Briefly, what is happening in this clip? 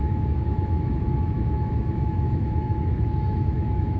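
Steady cabin noise inside a Boeing 787-8 airliner descending on approach with flaps extended: a low rumble of airflow and engines, with a steady high hum running through it.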